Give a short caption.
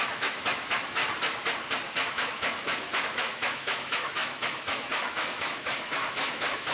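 Steam locomotive passing close with a train of passenger cars, a fast, even rhythm of beats over a steady hiss.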